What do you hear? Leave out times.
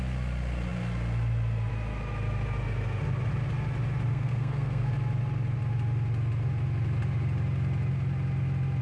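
Tuned Opel GT engine running down on a chassis dynamometer with no load: revs fall from about 2,500 rpm as the car coasts on the rollers.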